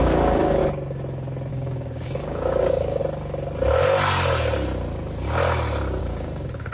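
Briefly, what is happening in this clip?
Motorcycle engine running while riding, its pitch rising and falling with the throttle.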